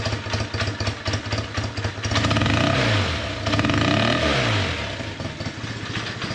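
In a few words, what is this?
motorcycle engine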